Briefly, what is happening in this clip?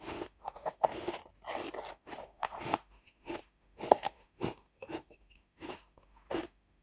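Ice being bitten and chewed.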